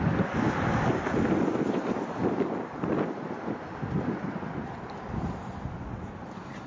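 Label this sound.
wind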